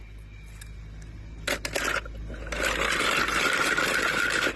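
Die-cast metal toy cars clicking, then clattering and rattling together in a plastic colander from about three seconds in, over a low steady hum. The clatter stops abruptly near the end.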